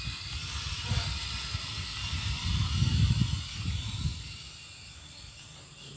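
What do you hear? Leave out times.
Toy quadcopter fitted with the small motors of a UDI U46 drone, giving a thin high whine as it flies overhead in strong wind.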